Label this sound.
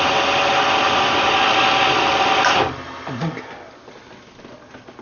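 milling machine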